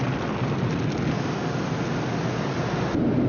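Automatic tunnel car wash heard from inside the car's cabin: water spray and soft-cloth wash material beating on the windshield and roof in a loud, steady rush like heavy rain. Near the end the hiss drops away and a deeper rumble takes over.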